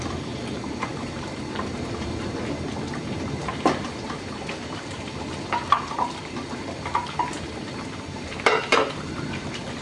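A pot of curry simmering with a steady bubbling hiss, while a steel bowl and a wooden spatula knock and scrape against the pot as eggs are tipped in and stirred. There are several sharp clinks, the loudest a pair about eight and a half seconds in.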